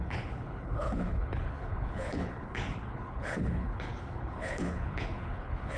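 Trainers landing on a wooden plyo box and floor mat during explosive alternating lunges: a thud about every second and a quarter, with lighter taps between, the loudest landing right at the start.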